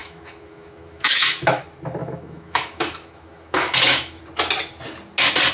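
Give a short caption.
Plastic side cover of an embroidery machine being pulled off and handled.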